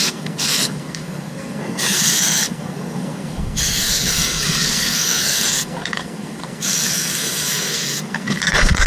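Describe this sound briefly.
Aerosol can of Plasti Dip rubber coating spraying in repeated hissing bursts with short pauses between them, laying a coat onto a grille.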